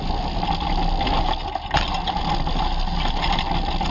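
Mountain bike rolling down a dirt singletrack, picked up by a GoPro mounted on the bike's downtube: a steady rumble and rattle of knobby tyres and frame over the dirt, with one sharp knock about two seconds in.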